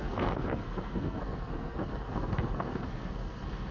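Toyota pickup truck driving at highway speed, heard from inside the cab as a steady engine, road and wind noise, with a few brief knocks about half a second in. The truck is running with no check-engine light, and the owner says nothing is wrong with it.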